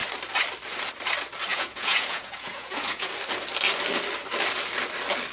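Latex 260 modelling balloons being twisted and worked by hand: irregular short strokes of latex rubbing on latex and on fingers.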